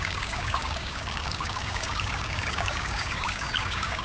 Ahrensfelder Berge, Deutschland - river Wuhle flow
river Wuhle near Ahrensfelder Berge
(SD702, SL502 ORTF)